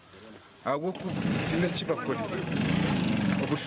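A small engine running with a rapid, steady putter that sets in about a second in, heard under a man's voice.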